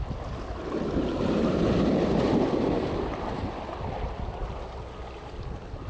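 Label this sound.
waves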